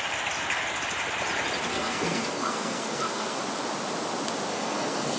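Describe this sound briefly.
Outdoor ambience.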